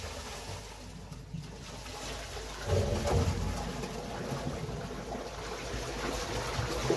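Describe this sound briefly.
Waste water from a toilet flush gushing out of the soil pipe into an open drain inspection chamber.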